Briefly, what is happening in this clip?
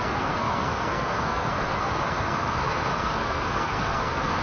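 Dam overflow water rushing and churning down stone steps, a steady, unbroken rush of white water close to the microphone.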